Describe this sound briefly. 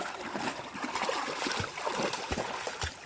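A dog swimming and splashing through lake water, with sloshing and splashing throughout.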